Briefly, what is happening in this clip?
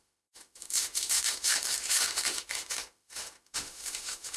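Glossy chrome trading cards rustling and scraping against each other as a stack is flipped through by hand.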